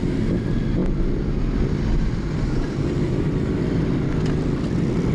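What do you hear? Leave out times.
Old motorcycle engines running as a stream of classic bikes rides past close by, the sound rising and falling as machines pass and rev.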